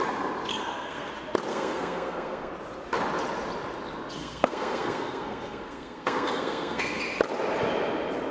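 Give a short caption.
Tennis rally on an indoor hard court: a racket striking the ball and the ball bouncing.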